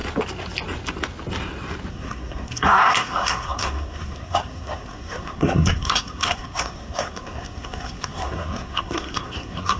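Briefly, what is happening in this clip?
Close-miked chewing and crunching of raw red chillies and shallots: a steady run of crisp crunches and wet mouth clicks.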